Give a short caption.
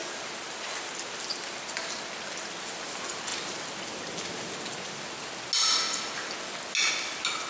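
Metal spoon clinking and scraping against a ceramic dinner plate while eating: about eight sharp clinks with a short ring, spaced irregularly.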